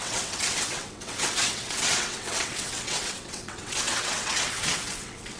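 Crinkling and rustling of a sandwich's paper wrapper, a string of short crackles, as the sandwich is unwrapped, handled and bitten into.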